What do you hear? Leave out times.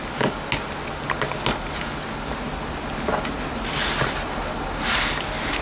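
Small metal lock parts and a key clicking and clinking as a brass padlock cylinder is handled and taken apart, with irregular light clicks and a few sharper taps, over a faint steady hum.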